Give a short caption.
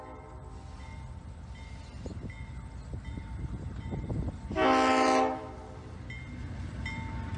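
Diesel freight locomotive's air horn sounding four blasts for a grade crossing: long, short, long, short. Under them the crossing signal bell dings steadily.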